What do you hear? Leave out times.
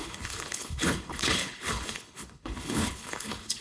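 Thick clay-and-glitter slime being stretched, folded and squeezed by hand, giving irregular crackles and pops.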